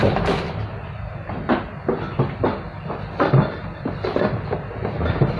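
Hollow plastic knocks and clicks as a flat-mop bucket is handled, turned over and set down on a table: a dozen or so sharp taps at irregular times.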